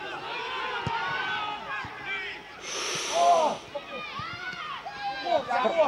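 Several voices of players and spectators shouting and calling across an outdoor Gaelic football pitch, overlapping and indistinct, with a brief hissing noise about halfway through.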